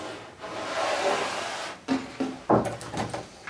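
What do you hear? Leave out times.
Pine panels, a wooden saw guide rail and quick clamps being handled on a workbench: a string of sharp wooden knocks and clatters, with boards scraping as they slide over each other.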